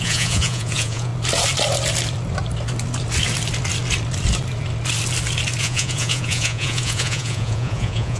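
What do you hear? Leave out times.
Soft wet squelching and rustling of sauce-coated noodles being handled by a hand in a plastic glove, with the glove crinkling.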